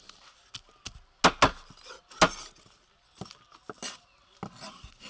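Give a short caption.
Cleaver chopping on a thick wooden chopping block: sharp knocks, many in quick runs of several strokes with short pauses between. It is cutting eel into chunks and green stalks into short lengths.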